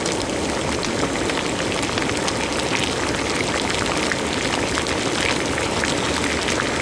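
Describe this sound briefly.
Fire burning in a camping brazier.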